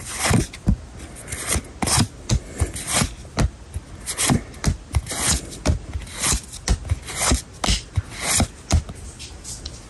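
Pokémon trading cards slid one at a time from the front of a freshly opened pack's stack to the back: a quiet series of short card swishes and flicks, about two a second and unevenly spaced.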